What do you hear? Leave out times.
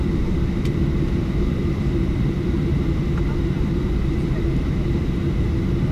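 Cabin noise inside a Boeing 737-800 taxiing on the ground: its CFM56-7B jet engines idling in a steady low rumble, with a constant whine above it.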